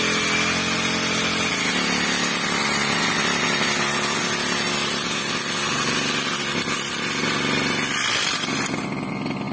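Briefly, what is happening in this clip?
TASCO 328E two-stroke brush cutter engine running at high speed while its spinning trimmer head cuts grass.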